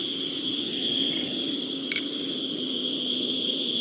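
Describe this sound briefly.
Small camp gas stove being lit.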